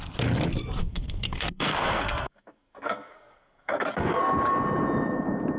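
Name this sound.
gunfire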